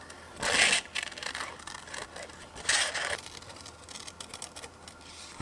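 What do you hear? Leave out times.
Metal scissors snipping through paper in many short cuts, cutting out hand-lettered words, with paper rustling and handling between the cuts.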